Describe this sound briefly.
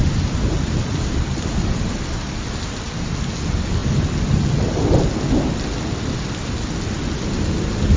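Thunderstorm: steady rain hiss under rolling rumbles of thunder that swell and fade several times.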